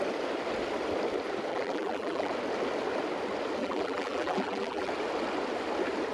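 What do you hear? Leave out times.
Small creek running fast over rocks in a shallow riffle close by: a steady rushing and splashing of water.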